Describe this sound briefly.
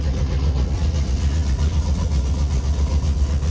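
Pickup truck engine running with freshly installed long tube headers.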